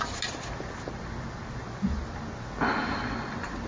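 A few faint, light clicks and taps of small metal tools being handled on a wooden bench in the first half second. Then it goes quiet, with a soft, brief hiss near the end.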